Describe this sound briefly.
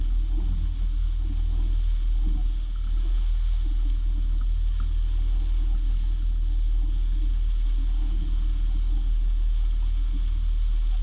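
225-horsepower outboard motor running steadily as the boat moves under way, a constant low rumble with the rush of water from the wake.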